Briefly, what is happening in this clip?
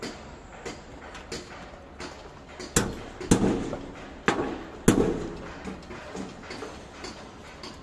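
Sharp knocks and clanks of hard objects striking each other, scattered throughout.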